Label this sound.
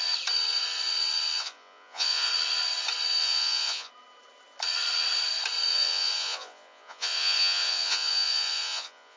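lathe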